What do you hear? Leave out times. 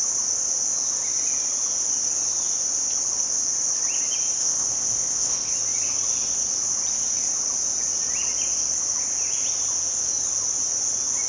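A steady high-pitched drone of a forest insect chorus.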